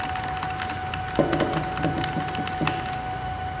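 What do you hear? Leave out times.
Small clicks and ticks of a hex screwdriver turning out tiny screws from the plastic housing of a Panduit PAT4.0 cable tie tool head, with hands shifting the tool, over a steady faint hum.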